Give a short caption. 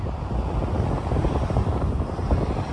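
Wind buffeting the microphone: a low, choppy rumble that swells and dips irregularly.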